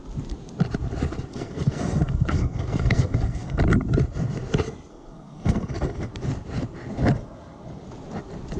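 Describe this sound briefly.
Uneven knocking and rubbing from a GoPro strapped to the back of a running beagle–blue heeler mix, jolting with each stride as its paws strike asphalt, over a low rumble of wind and motion.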